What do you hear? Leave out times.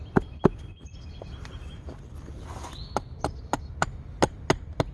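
A small hatchet chopping a cherry-wood spoon blank.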